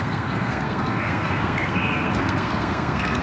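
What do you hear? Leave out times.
Steady outdoor background noise with scattered short bird calls.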